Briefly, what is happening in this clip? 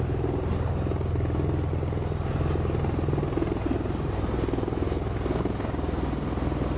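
MV-22 Osprey tiltrotor in helicopter mode hovering low over a ship's flight deck to land: loud, steady rotor and turboshaft engine noise.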